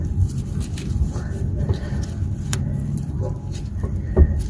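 Gloved hands handling a small metal band clip around a rubber CV boot: faint rustling and light clicks of the clip, with one sharper click a little under three seconds in and a soft knock near the end.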